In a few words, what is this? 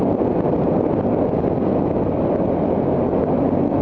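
motorcycle engine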